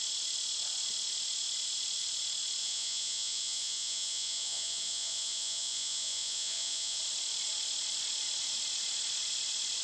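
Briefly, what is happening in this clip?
Steady high-pitched insect chorus.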